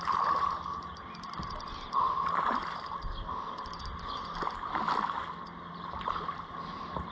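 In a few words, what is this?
fish splash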